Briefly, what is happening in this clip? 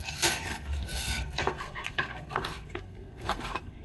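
Kitchen knife cutting boiled octopus on a cutting board: irregular taps and clicks as the blade meets the board.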